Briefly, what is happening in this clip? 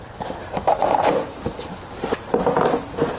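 Plastic air filter cover and filter being handled and fitted onto a lawn mower engine: a series of light knocks and rattles.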